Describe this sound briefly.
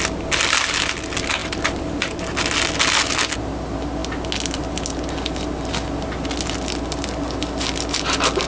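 Metal kitchen utensils clinking and tapping against dishes.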